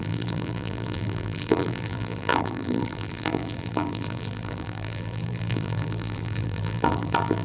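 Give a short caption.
Sliced onions and whole garlic cloves sizzling in oil in a pot. A spatula stirs them, scraping and knocking against the pot several times.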